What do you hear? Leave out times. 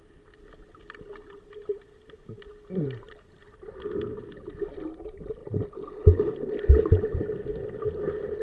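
Muffled underwater sound of water moving around a submerged camera: low swishes and thumps with scattered light clicks, and a couple of falling swooshes.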